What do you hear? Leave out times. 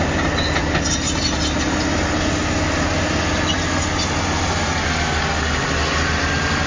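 Diesel engines of vintage Caterpillar crawler dozers running under load while pushing and levelling dirt: a loud, steady low engine drone.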